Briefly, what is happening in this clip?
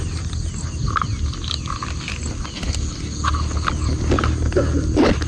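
Camping gear and bags being handled and packed, with scattered clicks, knocks and rustles.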